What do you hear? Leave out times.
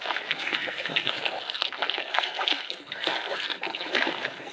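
Paddle strokes from a solo canoe.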